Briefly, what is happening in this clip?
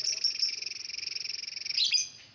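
Lovebird 'ngekek' chatter.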